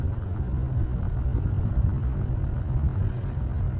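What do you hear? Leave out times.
Steady low rumble of a vehicle driving along a paved street: engine and road noise.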